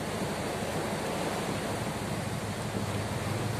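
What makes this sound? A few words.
rainstorm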